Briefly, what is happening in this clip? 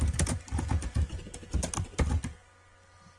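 Typing on a computer keyboard.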